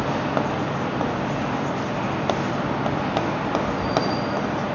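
Stylus writing on an interactive whiteboard screen: faint scattered ticks and light scratching of the pen tip against the glass, over low room hiss.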